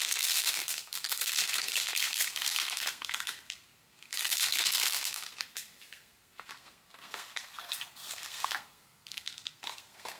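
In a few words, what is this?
packaging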